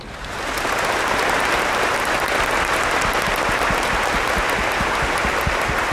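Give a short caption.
A large seated audience applauding.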